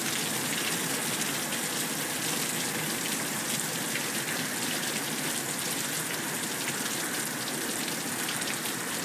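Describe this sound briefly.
Heavy pouring rain falling steadily: a constant hiss with a dense patter of drops.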